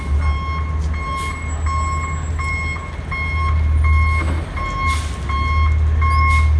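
Garbage truck's backup alarm beeping steadily, about one and a half beeps a second, as the truck reverses, over the low steady running of its engine.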